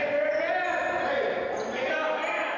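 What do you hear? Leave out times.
Indoor basketball game sounds echoing in a gym hall: spectators' and players' voices and calls, sneakers squeaking on the hardwood floor and a basketball bouncing.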